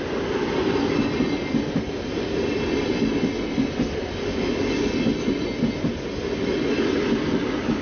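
Two coupled ES1 Lastochka (Siemens Desiro RUS) electric multiple units passing close by: a steady rolling rumble of wheels on rail with a dense, irregular run of wheel knocks.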